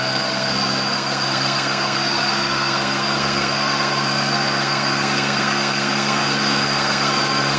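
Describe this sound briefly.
Small Kubota tractor's diesel engine running steadily as it drags cage wheels and a leveling board through a flooded rice paddy.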